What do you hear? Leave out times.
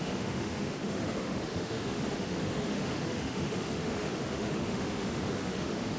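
Fireworks finale: a dense, continuous barrage of shell bursts merging into one steady, loud roar.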